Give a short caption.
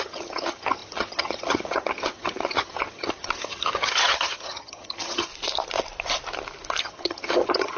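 Tacos being eaten close to the microphone: dense crackly crunching and chewing.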